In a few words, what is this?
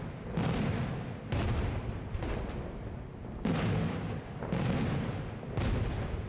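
fireworks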